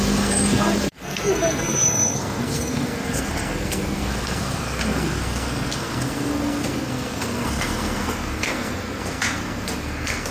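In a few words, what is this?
footsteps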